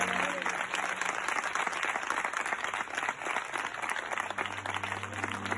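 A small crowd applauding, a dense and steady patter of many hands clapping with a few voices mixed in. It cuts off abruptly just after the end.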